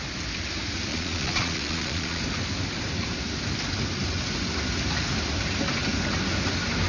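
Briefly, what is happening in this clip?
Low, steady rumble of a tram running on its rails.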